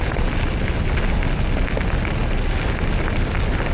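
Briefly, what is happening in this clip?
Wheels of a dog-pulled kick scooter rolling over a gravel road: a steady crackling hiss with scattered sharp ticks of small stones, over a low rumble of wind on the microphone.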